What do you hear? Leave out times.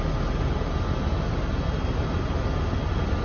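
Helicopter cabin noise in steady flight: a loud, even rumble of the engine and rotor with a thin, steady high whine over it.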